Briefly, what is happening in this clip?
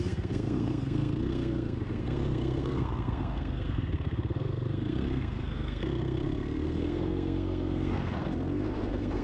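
Husqvarna dirt bike engine heard close up from the bike, revving up and falling back again and again as the rider goes through corners and gets back on the throttle.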